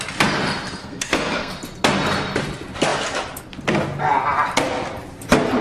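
A computer being smashed: a quick run of hard blows and crashes, about one every half second to second, some with a glassy rattle after the hit.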